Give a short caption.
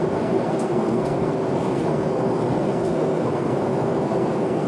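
Steady cabin noise of an Airbus A330-200 at cruise, heard inside the cabin: the unbroken rush of airflow and drone of its Rolls-Royce Trent 700 engines, with a steady hum.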